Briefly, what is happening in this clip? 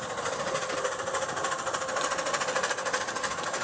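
Miniature 7¼-inch gauge steam locomotive running past close by.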